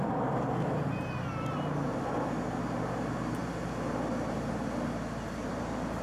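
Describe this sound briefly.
Diesel engine of a mobile crane running steadily, with a low hum.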